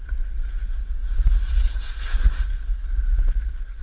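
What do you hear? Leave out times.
Wind buffeting the microphone of a skier's camera during a downhill run: a steady low rumble, with the hiss and scrape of skis on snow swelling now and then.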